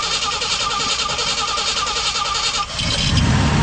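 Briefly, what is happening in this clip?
Pickup truck engine running at idle just after a jump start from a portable jump box, its battery having been completely dead.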